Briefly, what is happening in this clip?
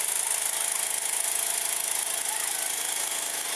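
Fire truck's engine and pump running steadily at constant speed, a continuous drone with a strong hiss over it.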